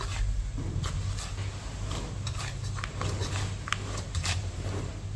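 Hands kneading a ball of flour-and-water dough in a plastic bowl: soft, irregular thumps and rubbing as the dough is pressed and turned against the bowl, with a short squeak about three and a half seconds in.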